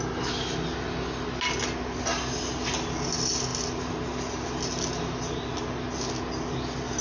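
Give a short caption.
Fingers picking mustard seeds out of whole panch phoron spices on a small steel plate and dropping them into a little steel bowl: scattered faint clicks and taps of seeds and metal.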